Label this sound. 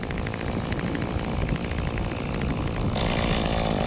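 chainsaw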